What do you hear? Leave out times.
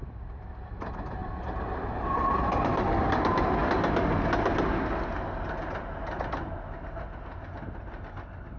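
Two-section 2M62U diesel locomotive running light past, its two-stroke V12 diesels droning and its wheels clattering over the rail joints.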